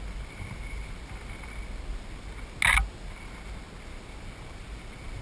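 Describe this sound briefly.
Mountain bike rolling along a wooden boardwalk trail, a low steady rumble of tyres and riding noise.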